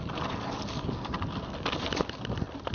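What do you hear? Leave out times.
Wind buffeting the microphone and tyres rolling over a rough, wet gravel trail on a Giant Anthem 2 27.5 full-suspension cross-country mountain bike, with frequent knocks and rattles from the bike over rocks and roots.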